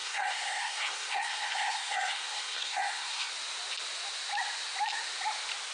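An animal giving a string of short, pitched calls, roughly one or two a second, over a steady background hiss.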